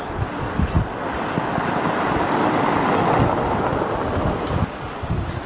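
Wind buffeting the microphone over outdoor street noise. A broad rushing sound swells for a few seconds, then drops off about four and a half seconds in.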